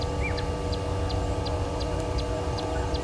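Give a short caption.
Birds calling in the bush.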